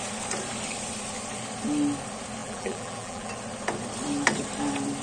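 A spatula scrapes and clicks against a nonstick wok while the ginger soy-sauce chicken in it keeps sizzling with the flame just turned off. A few sharp clicks and two short low hums are heard among the scraping.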